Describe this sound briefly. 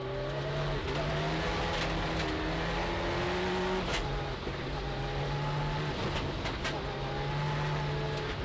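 Mitsubishi Lancer Evolution IX rally car's turbocharged 2.0-litre four-cylinder engine, heard from inside the cabin, revving hard and climbing and dropping in pitch again and again through the gears at stage speed. Scattered knocks and clatter come from the gravel road under the car.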